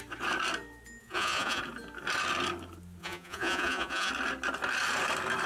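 Plastic wheels of a small toy car rolling back and forth on a hard tabletop: a rasping rub in several bursts, with short pauses between pushes.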